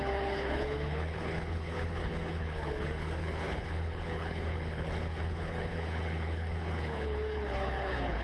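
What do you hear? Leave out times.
Caterpillar 299D XHP compact track loader's turbo diesel engine running as the machine works. Its pitch repeatedly sags and climbs back, with a heavy low rumble underneath.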